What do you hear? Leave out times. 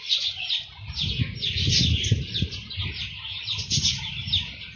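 Budgerigars and young chicks chirping: a quick, continuous run of short, high calls.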